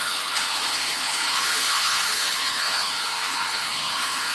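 Electric hair clippers buzzing steadily while shaving a head.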